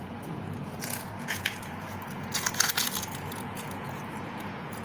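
Crisp, hollow pani puri shells crunching as they are bitten and chewed, in two short crackly bursts about a second and two and a half seconds in, over a steady background hiss.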